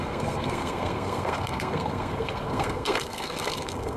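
Water slopping against a small boat's hull, with a few sharp clicks and taps around two, three and three and a half seconds in.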